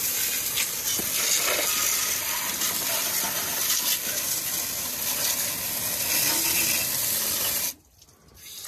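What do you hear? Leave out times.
Jet of water from a garden-hose spray nozzle hitting the engine and engine bay, a steady hiss and splatter as the scrubbed engine bay is rinsed.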